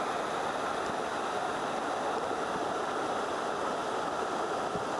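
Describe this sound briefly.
Waterfall in a mountain gorge, a steady loud rush of falling water close by.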